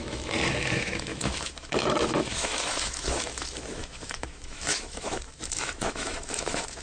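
Padded paper mailing envelope crinkling and rustling in the hands as it is handled and opened, in irregular bursts, the loudest about two seconds in.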